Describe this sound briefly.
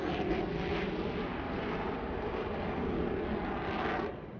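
F-4 Phantom jet making a low pass.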